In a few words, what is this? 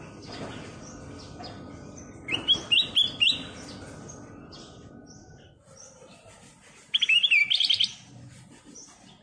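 bulbul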